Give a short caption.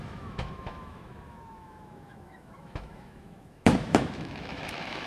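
Aerial firework shells bursting.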